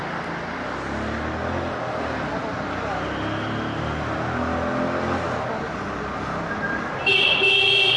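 Motorcycle engine running with traffic noise while riding through a road tunnel, then a vehicle horn honks loudly in a few short blasts about seven seconds in.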